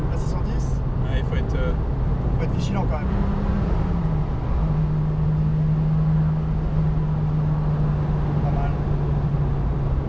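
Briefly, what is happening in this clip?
Venturi 260 LM's mid-mounted turbocharged PRV V6 running at cruising speed, heard from inside the cabin as a steady drone.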